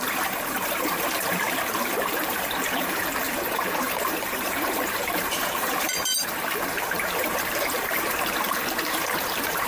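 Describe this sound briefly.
Shallow water trickling steadily over rocks.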